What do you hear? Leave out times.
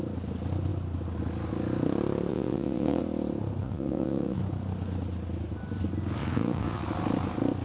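Single-cylinder off-road engine of the machine carrying the camera, running along a dirt trail.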